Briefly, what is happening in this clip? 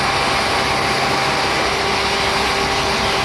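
Numatic George wet-and-dry vacuum cleaner running steadily as its floor tool is pushed over artificial grass.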